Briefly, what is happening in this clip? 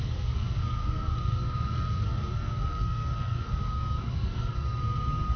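RC model airplane's engine running with a steady high whine as it flies passes.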